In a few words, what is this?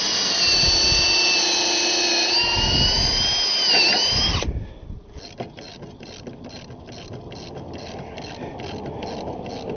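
drill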